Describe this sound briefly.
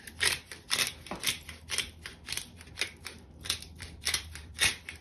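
Hand-twisted pepper grinder grinding peppercorns.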